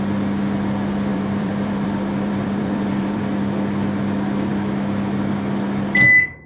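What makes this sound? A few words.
microwave oven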